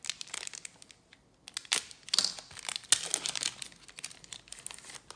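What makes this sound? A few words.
card pack wrapper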